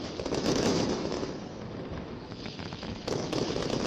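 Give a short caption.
Aerial fireworks display.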